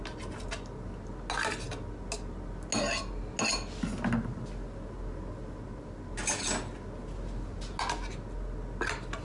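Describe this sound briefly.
A knife scraping and clicking against the inside of an opened tin can as canned sprats in tomato sauce are dug out into a bowl: irregular metallic scrapes and taps.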